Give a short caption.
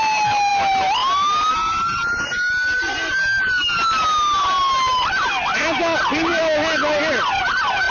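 Police car siren.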